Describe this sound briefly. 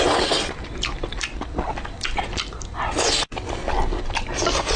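Close-miked eating sounds from a bowl of noodles.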